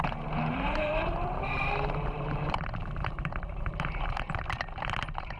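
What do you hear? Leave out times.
An electric mountain bike ridden over a rough dirt trail: constant rattling knocks from the bike and a heavy rumble of wind on the microphone.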